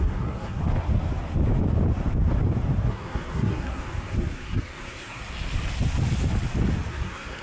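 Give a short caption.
Wind buffeting the camera microphone in gusts.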